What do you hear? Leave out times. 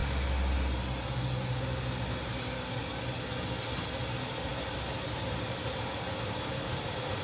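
Gas wok burner lit under an empty iron wok, burning with a steady rushing hiss.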